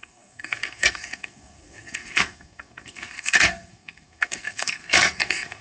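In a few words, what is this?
VHS case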